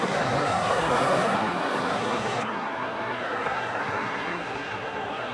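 Steady rushing noise of distant motor vehicles. It swells a little about a second in, then its hiss thins out about halfway through.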